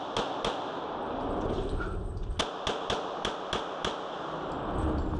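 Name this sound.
pistol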